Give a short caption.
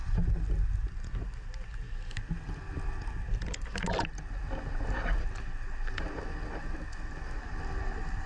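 Muffled underwater sound picked up by a submerged camera.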